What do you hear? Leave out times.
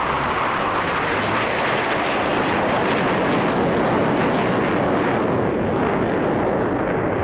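Jet engines of a five-plane formation of Blue Angels fighter jets flying overhead, a loud, continuous rushing noise.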